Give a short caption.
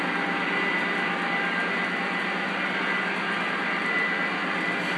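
Lionel O-gauge freight cars rolling at track speed over model railway track, making a steady rolling rumble of wheels on rails.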